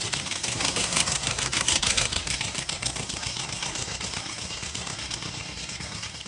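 Tractor's diesel engine running with an even, rapid chugging that slowly fades away and then cuts off.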